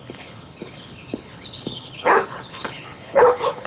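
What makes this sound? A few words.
dog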